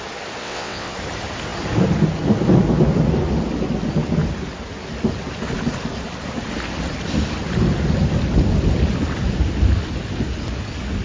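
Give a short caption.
Fast-flowing river water rushing and splashing around legs wading through it, close to the microphone.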